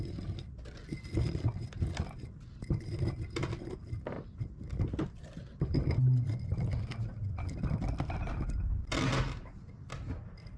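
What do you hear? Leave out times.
Copper scrap being packed by hand into a small crucible: copper wire rustling and copper bars clinking and knocking against the crucible.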